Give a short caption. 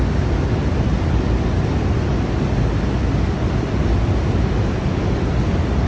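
Waterfall and torrent rushing steadily through a narrow rock gorge: a constant, unbroken wash of falling water.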